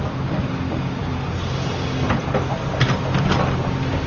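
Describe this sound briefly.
A Caterpillar 336E excavator's six-cylinder diesel engine runs steadily under hydraulic load as the machine swings and digs. Louder stretches of noise rise and fall several times as it works.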